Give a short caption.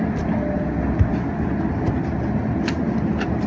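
Steady low background rumble.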